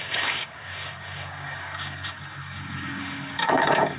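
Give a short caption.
Hands handling and cutting a tomato, with soft rubbing.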